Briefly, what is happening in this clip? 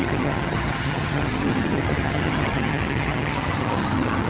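Road traffic on a city street.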